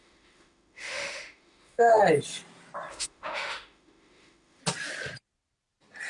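A woman breathing hard in short puffs while exercising, with one loud vocal cry that falls in pitch about two seconds in, the loudest sound here.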